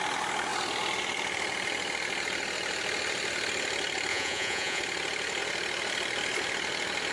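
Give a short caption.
Tractor-driven wheat thresher running steadily, the tractor engine turning the threshing drum through its PTO shaft as sheaves are fed in. A dense, continuous machine hum whose pitch dips slightly and recovers now and then.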